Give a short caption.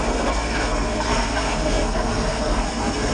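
A drain jetter running steadily: the engine and high-pressure pump work at a constant load while the jetting hose washes out the blocked drain.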